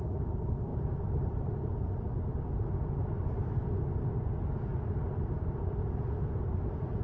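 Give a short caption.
Tyre and wind noise inside a Tesla's cabin at highway speed.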